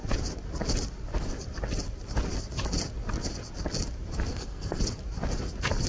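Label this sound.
footsteps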